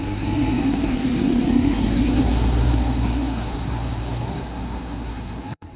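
MRT feeder bus engine running as the bus pulls away past the stop: a low hum that swells over the first two to three seconds and then fades, broken off suddenly near the end.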